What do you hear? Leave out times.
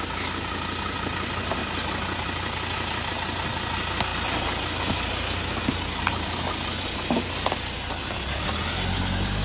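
Ford Ranger PX3 driving slowly over a rough dirt 4x4 track: a steady low engine and drivetrain rumble with occasional light knocks, growing slowly louder.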